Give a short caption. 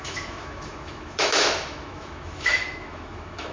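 A long-handled floor tool scraping and knocking on the floor.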